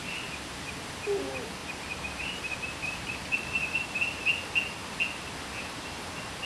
Shuishang Ln., Puli Township - Frogs chirping
Frogs chirping
Zoom H2n MS+XY